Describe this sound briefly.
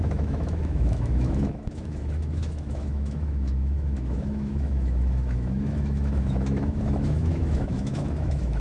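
Off-road 4x4's engine heard from inside the cab while driving a snowy, rough lane.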